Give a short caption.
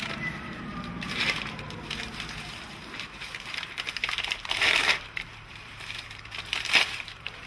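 Plastic medical packaging rustling and crinkling in irregular bursts as an IV giving set is unwrapped and laid onto a paper sterile field.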